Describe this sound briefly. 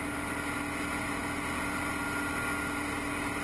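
Scottish Aviation Bulldog's four-cylinder Lycoming piston engine and propeller running steadily in flight, heard inside the closed cockpit.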